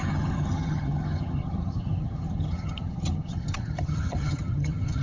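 Steady low outdoor rumble, with a few light, sharp clicks and taps in the second half.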